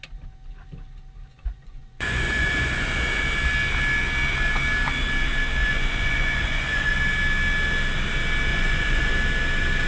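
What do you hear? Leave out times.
Eurocopter UH-72A Lakota helicopter's twin turboshaft engines and main rotor running, a steady high turbine whine over a dense rotor noise.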